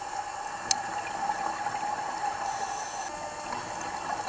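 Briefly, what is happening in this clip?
Underwater ambient noise picked up by the camera.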